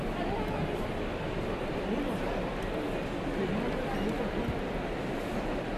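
Crowd chatter: many people talking at once in a packed hall, a steady babble with no single voice standing out.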